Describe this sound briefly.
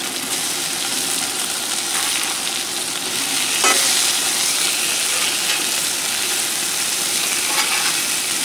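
Chicken breasts sizzling on a Blackstone flat-top griddle while a metal spatula scrapes and taps the steel, flipping the breasts and chopping them into chunks.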